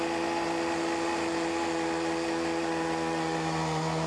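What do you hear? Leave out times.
Two big Stihl two-stroke chainsaws, an MS 880 and an 084, driving one long chainsaw-mill bar.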